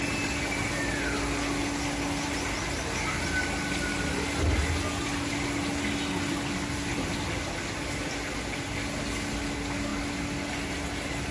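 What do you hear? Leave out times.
Steady rush and splash of falling water from a garden water wall and dome fountains.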